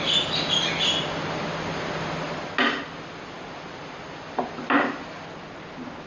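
Kitchen knife slicing button mushrooms on a bamboo cutting board: sharp knocks of the blade striking the board, one about two and a half seconds in and two close together about two seconds later.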